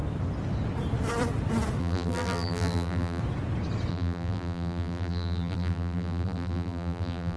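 Steady low hum of outdoor ambience with a buzzing quality, with a few short, high falling chirps.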